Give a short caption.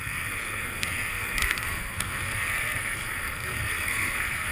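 Snowboard riding through deep powder snow.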